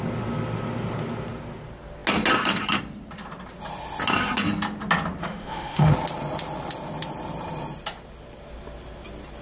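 Cookware being handled on a gas stove: from about two seconds in, several quick runs of sharp clicks and knocks as a nonstick frying pan is set and moved on the stove's metal grate, before oil goes into the pan.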